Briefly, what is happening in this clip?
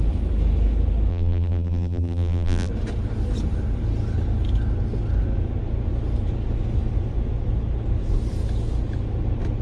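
Steady low rumble in a wet underground parking garage, with a few brief sharp sounds scattered through it.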